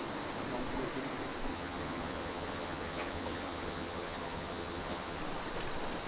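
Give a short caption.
Creek water rushing.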